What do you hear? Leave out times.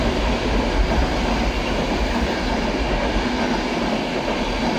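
Polish EP09 electric locomotive hauling a rake of Intercity passenger coaches through the station, with the steady rumble of wheels on rail as the coaches go by.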